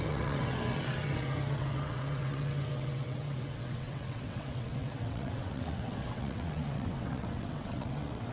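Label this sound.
vehicle engine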